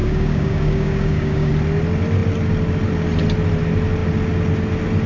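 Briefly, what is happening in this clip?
New Holland backhoe loader's diesel engine running steadily as the boom and bucket work a footing trench, with a whine that wavers slightly up and down in pitch.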